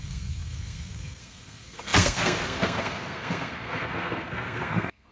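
Rain with a low rumble, then a sudden, very loud thunderclap from a close lightning strike about one and a half seconds in. Thunder rumble and rain follow, cut off abruptly near the end.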